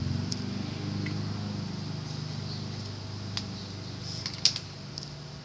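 A steady low mechanical hum with a few sharp clicks, the loudest about four and a half seconds in.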